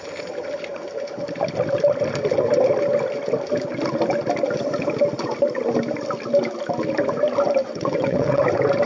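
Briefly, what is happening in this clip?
Scuba divers' exhaled bubbles rushing and gurgling from their regulators underwater, swelling in surges, over a steady hum.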